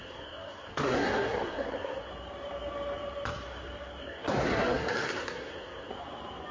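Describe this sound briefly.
Fireworks going off.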